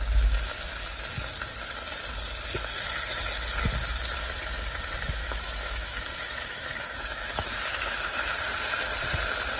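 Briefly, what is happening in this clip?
Diced onion and raw rabbit pieces sizzling in oil in a frying pan.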